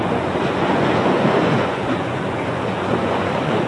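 Steady rushing noise of waves and wind.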